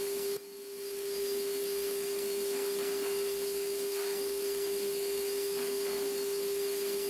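A steady single-pitch electrical hum carried in the cockpit radio/intercom audio feed between radio calls, over faint hiss. It cuts out briefly under half a second in and fades back up.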